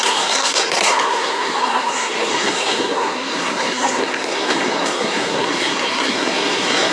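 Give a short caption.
Road traffic noise with two loud, steady horn-like tones.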